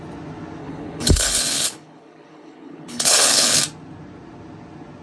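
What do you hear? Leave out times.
Wire-feed (MIG) welder laying short stitch welds on thin exhaust tubing.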